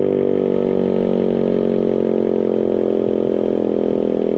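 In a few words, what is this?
warning siren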